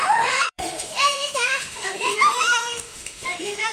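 Children's excited voices, shouting and calling out high over one another as they play. The sound drops out completely for a moment just under a second in.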